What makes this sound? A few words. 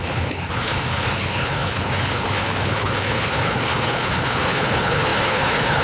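creek water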